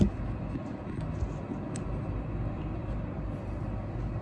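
A couple of knocks as a phone is set down on a surface, then a steady low background rumble.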